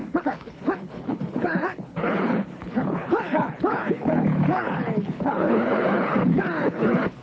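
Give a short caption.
Cheetahs snarling and yowling over a springbok kill in a dense run of short calls that slide up and down in pitch, as men move in to take the carcass from them.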